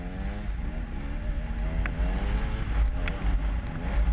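Snowmobile engine revving up and down as it rides through soft snow, its pitch rising and falling several times, with a couple of sharp ticks partway through.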